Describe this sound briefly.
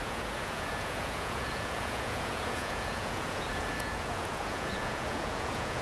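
Steady outdoor rushing noise, growing slightly louder, with a faint high-pitched tone that comes and goes in short repeated dashes.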